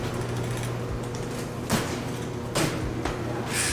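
BMX bike rolling along a hard floor, its freewheel ratchet ticking, over a steady low hum. Three sharper knocks come in the second half.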